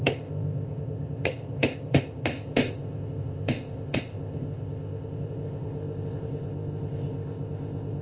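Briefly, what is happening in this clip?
Knife chopping a red onion on a cutting board.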